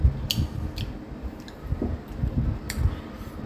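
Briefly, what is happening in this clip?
Close mouth sounds of a person chewing lemon: a few sharp, wet clicks and smacks scattered through, over soft low thuds.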